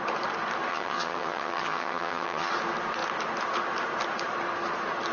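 Plastic packaging crinkling in the hands as sunglasses are unwrapped: a scattered string of short, sharp crackles over a steady background hiss with a faint hum.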